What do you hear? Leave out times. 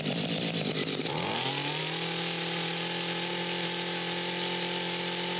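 Mantis tiller's two-stroke engine idling.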